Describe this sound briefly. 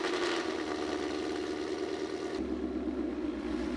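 Whipple-supercharged 2016 Ford Mustang GT's 5.0 V8 idling steadily through its exhaust, running after a dead fuel pump was replaced with a new return-style fuel system.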